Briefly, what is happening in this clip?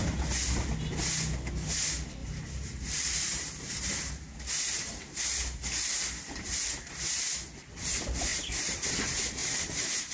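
Straw hand broom sweeping a dusty floor.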